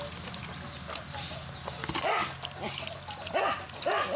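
Dog barking in short, high yelps: one about two seconds in, then three more close together near the end. Between them come faint clicks of a dog eating rice from a metal dish.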